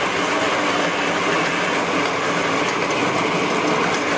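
Nut-tapping machine running steadily, its spindle driving a tap to cut threads into iron nut blanks: an even mechanical noise with a few faint clicks.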